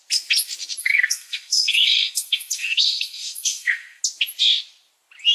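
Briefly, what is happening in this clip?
Many birds chirping and twittering, with dense overlapping high chirps and short whistled notes, broken by a few brief pauses.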